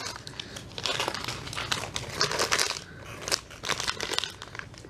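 Crumpled paper receipts and a folded paper flyer crinkling and rustling as they are unfolded and handled, a run of irregular crackles.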